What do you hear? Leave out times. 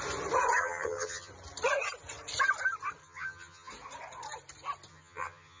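Dogs yelping and barking excitedly at a remote-control boat.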